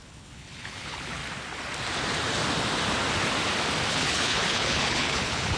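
A small sea wave breaking and washing up a sandy beach: a hiss of surf that builds from about a second in, peaks near the end, then starts to ease.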